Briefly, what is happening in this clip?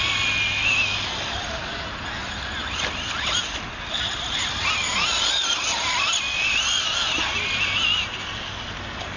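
Traxxas Slash 2WD radio-controlled short-course truck driving on dirt, its high whine rising and falling in pitch over and over as the throttle changes.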